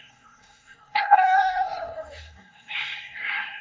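A puppy gives one long, high whine that starts sharply about a second in and slides steadily down in pitch for over a second. A few short rustling noises follow near the end.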